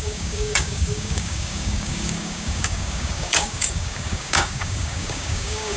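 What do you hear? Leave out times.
Machete blade chopping into a young green coconut.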